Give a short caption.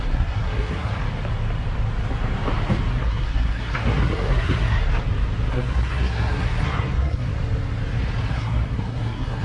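Jeep Wrangler 4xe Rubicon crawling over slickrock, with a steady low rumble.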